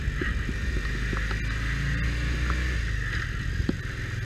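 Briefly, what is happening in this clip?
Motorcycle engine running steadily on the road, with road and wind noise.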